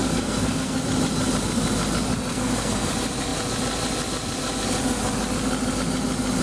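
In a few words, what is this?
car engine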